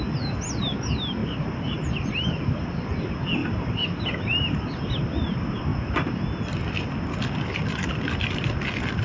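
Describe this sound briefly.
A bird calling.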